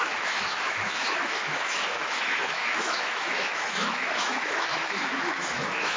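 Audience applause, steady throughout.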